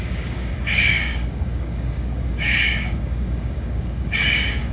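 A person breathing hard in time with a flowing yoga movement: short, forceful breaths, one about every second and a half, four in a row, over a faint low hum.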